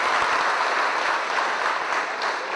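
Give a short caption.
Audience applauding.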